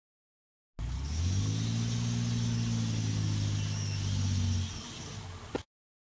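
An off-road pickup truck's engine pulling at steady throttle, easing off about four seconds after it starts. The sound begins and ends abruptly, cut off with a brief click, and a faint steady high hiss runs above the engine.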